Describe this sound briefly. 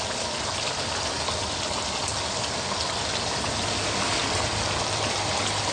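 Chicken karahi gravy bubbling and sizzling in a pan on a high gas flame, a steady crackling hiss.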